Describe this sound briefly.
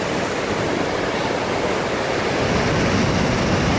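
Waterfall rushing over rocks.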